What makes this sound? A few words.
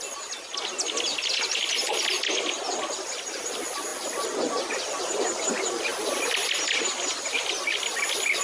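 birds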